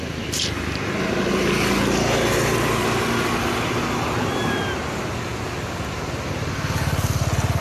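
Motor vehicles passing on the road: one swells and fades about one and a half seconds in, and a second, with a low engine throb, builds and peaks near the end.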